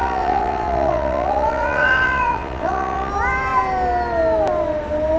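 Cats yowling in a fighting standoff: long, drawn-out, wavering wails that rise and fall in pitch. One wail breaks off a little before halfway, and another starts right after and sinks lower near the end.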